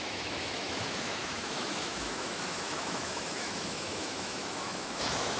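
Fast, shallow stream rushing over rocks in whitewater: a steady rush of water that grows louder about four and a half seconds in.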